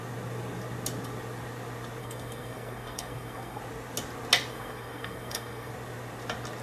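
Small irregular metallic clicks of a hook pick working the pins of a 4-pin Mul-T-Lock Interactive lock core under tension, the sharpest about four seconds in, over a steady low hum.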